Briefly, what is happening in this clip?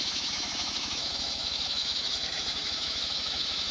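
Homemade engine-driven circular saw bench ripping an acacia log into planks: the blade cutting through the wood with a steady high whine over the running engine.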